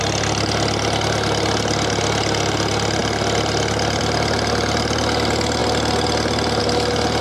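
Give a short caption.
1950 Farmall Cub's four-cylinder flathead engine running steadily as the tractor drives along under its own power.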